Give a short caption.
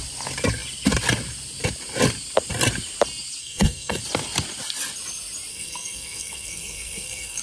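Hand hoe chopping into hard, rooty soil.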